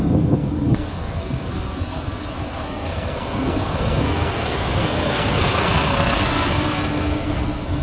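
A large bus's diesel engine idles close by, with a steady hum that swells to a louder hiss around the middle as the bike coasts past it. Before that comes a second of wind on the microphone, and there is a single click near the end.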